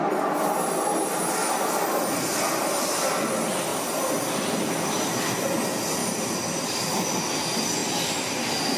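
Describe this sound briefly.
London Underground Northern Line 1995 Stock train running into a tube platform and braking to a stop. It makes a loud, steady rumble of wheels on rails.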